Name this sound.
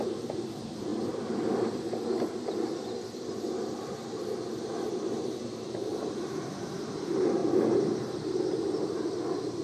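jet airliner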